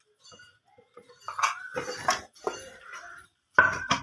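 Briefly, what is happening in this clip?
Clinks and knocks of a small plastic bottle being handled and tapped over a plastic bucket as pigment powder is shaken into wood polish.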